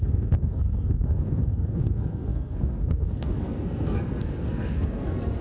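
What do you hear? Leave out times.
Wind buffeting the camera's microphone: a loud, uneven low rumble throughout, with a few short clicks.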